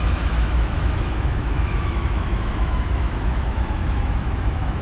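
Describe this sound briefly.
A vehicle passing.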